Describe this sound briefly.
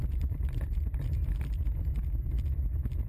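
Kids' ride-on toy car rolling over pavement, its hard plastic wheels giving a loud, steady rumble with dense rattling, picked up close by a camera mounted on the car.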